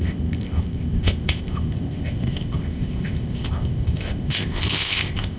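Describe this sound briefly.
Steel pliers gripping a threaded steel toilet flange bolt held in a socket, working it back and forth to fatigue it until it snaps off: faint metal clicks.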